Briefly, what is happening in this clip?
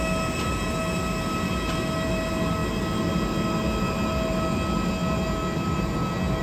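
Jet airliner turbine running at the stand: a steady high whine over a constant rumble, with fainter higher tones slowly falling in pitch.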